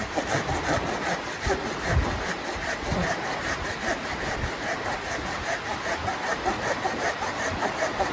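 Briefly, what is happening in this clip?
Large knife blade scraping and shaving along a split piece of firewood in quick, continuous strokes.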